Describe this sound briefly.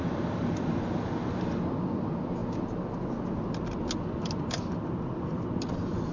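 Steady in-cabin drone of a Subaru Impreza Sport 1.6i-L under way, its FB16 flat-four engine and CVT running under the road noise.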